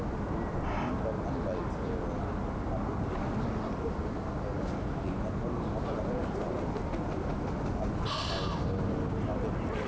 a group of Egyptian geese getting excited about the recordist, complaining from the distance
(Sony PCM D50)
1 August, ~22:00